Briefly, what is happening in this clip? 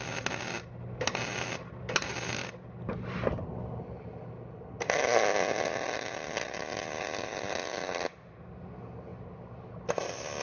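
MIG welder arc crackling and hissing as a replacement frame rail section is welded in, in bursts that start and stop sharply.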